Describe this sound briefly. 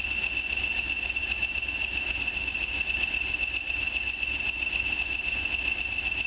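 Heritage railway passenger coaches rolling slowly past, a steady low rumble with a constant high-pitched tone over it.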